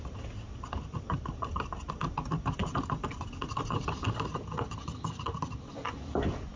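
Wooden stirring stick faintly and irregularly ticking and scraping against the inside of a thin plastic cup while clear epoxy resin is stirred, with a light knock at the start as the cup is set down.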